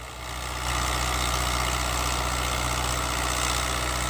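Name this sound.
tractor engine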